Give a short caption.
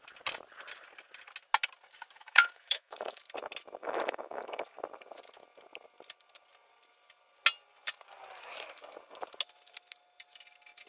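Scattered metallic clicks and clinks with short bursts of rustling, from a hand grease gun being handled and worked on grease fittings.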